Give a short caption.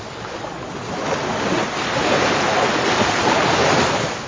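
Sea surf breaking on the shore.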